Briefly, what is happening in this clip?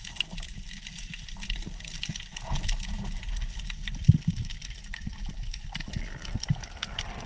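Underwater sound through an action camera's housing: a steady crackle of scattered faint clicks.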